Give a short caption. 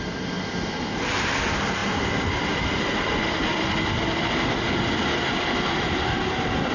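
E3 series Shinkansen train departing a station, with electric running noise, a few steady whining tones and wheel-on-rail noise.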